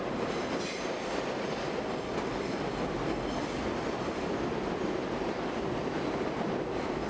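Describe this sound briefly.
A New York City subway train pulling into an underground station and rolling along the platform. Its wheels rumble and clack steadily over the rail joints, with some wheel squeal.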